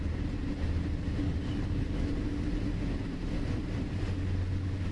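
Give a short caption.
Train in motion: a loud, steady low rumble and running noise.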